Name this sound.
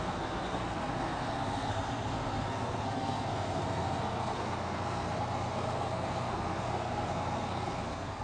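snow blower truck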